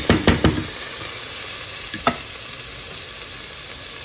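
Spinach and white radish curry sizzling in a metal pot as it is stirred and fried down (bhuna). A utensil knocks and scrapes against the pot several times in the first second, and once more a little after two seconds.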